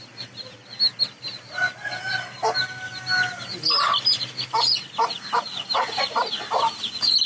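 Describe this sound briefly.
Aseel chicks peeping constantly in short, high, falling cheeps, mixed with a hen's low clucks.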